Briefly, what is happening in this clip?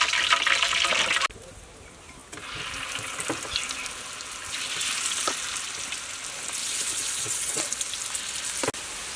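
Battered chicken wings deep-frying in a wok of hot oil: a dense, steady sizzle and bubbling.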